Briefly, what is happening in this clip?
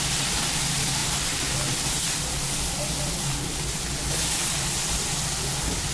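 Sliced onions, tomatoes and green chillies frying in oil in a kadhai, a steady sizzle as they soften, stirred now and then with a silicone spatula.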